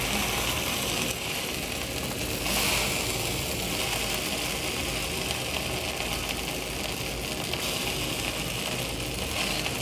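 Vegetable chow mein noodles sizzling in a hot kadhai as a metal spatula tosses them, scraping and clinking against the pan.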